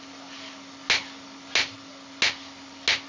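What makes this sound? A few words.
hammer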